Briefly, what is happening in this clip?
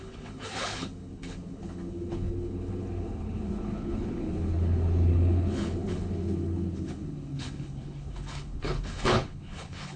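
Interior doors of a travel trailer being handled.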